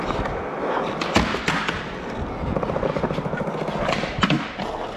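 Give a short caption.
Skateboard wheels rolling over a smooth skatepark floor, with a few sharp clacks of the board hitting ledges and the ground.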